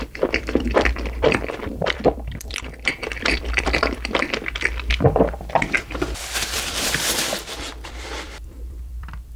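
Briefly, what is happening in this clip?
Close-miked eating sounds: wet mouth and lip smacking and chewing, with crackly crunches as a baguette's crust is bitten and chewed.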